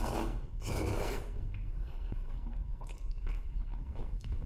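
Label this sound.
eating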